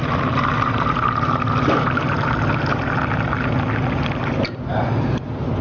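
Hot water running from a Fetco coffee brewer's hot-water faucet into a plastic cup, stopping about four seconds in.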